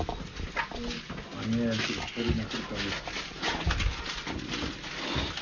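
Several people talking at once in a small shop, with a few brief knocks of items being handled.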